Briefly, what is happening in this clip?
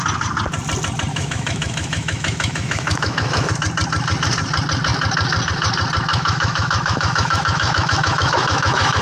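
Kubota RD85 single-cylinder diesel engine on a walking hand tractor, running steadily with each firing stroke heard as a distinct regular pulse.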